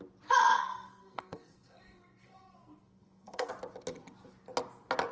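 A short vocal sound about half a second in, then clusters of sharp clicks and knocks as a hard plastic Minion toy figure is moved and knocked against a tabletop.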